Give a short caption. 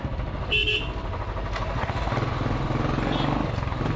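Royal Enfield motorcycle engine running with a steady low pulse while riding slowly in traffic.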